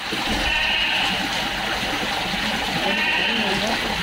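An animal calling twice, about half a second in and again near the end, each call about half a second long, over a steady background hiss.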